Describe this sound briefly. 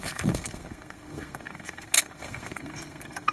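Scattered small metallic clicks and clinks of screws being fitted by hand into the power drawbar's mounting on a mill's spindle head.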